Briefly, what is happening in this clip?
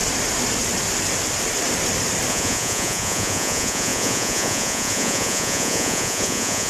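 Rain pouring steadily in a thunderstorm, an even, unbroken hiss.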